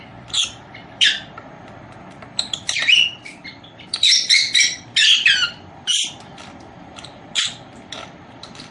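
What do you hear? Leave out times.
Lovebird chirping: short, sharp, high calls in quick irregular runs with short pauses between them.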